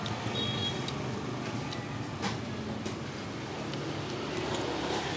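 Street traffic passing close by: a steady engine hum from passing vehicles that swells near the end as one comes nearer. There is one sharp click about two seconds in.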